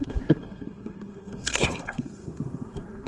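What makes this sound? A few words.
fish splash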